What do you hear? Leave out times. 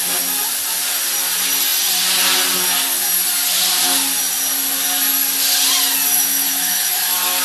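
Blade mCP X brushless micro RC helicopter in flight: a steady buzzing whine from its motors and rotors that swells briefly several times as it manoeuvres.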